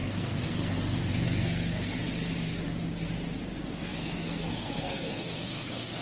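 Heavy rain falling steadily, growing louder in the last couple of seconds, under a low rumble that dies away about four seconds in.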